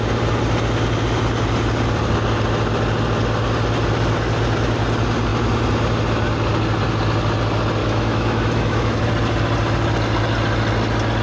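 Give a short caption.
Belarus 510 tractor's diesel engine idling steadily.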